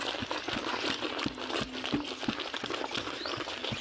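A long wooden stick knocking and scraping against a metal cooking pot as thick wheat-and-rice flour papad dough is stirred and mashed. The knocks come irregularly, two or three a second.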